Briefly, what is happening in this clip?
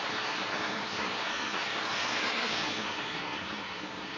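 Small Black Sea waves washing onto the beach.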